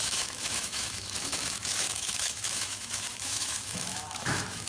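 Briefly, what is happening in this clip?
Plastic bag crinkling and rustling as krupuk crackers are shaken out of it, with the dry crackle of the crackers landing on the paper-wrapped food.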